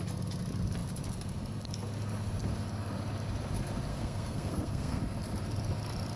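Steady low hum of a fishing boat's motor running, with a few faint clicks.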